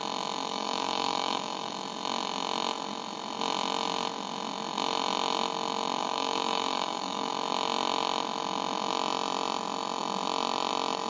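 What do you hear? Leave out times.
DC TIG welding arc from an HTP Independence 210 AC/DC running double pulse.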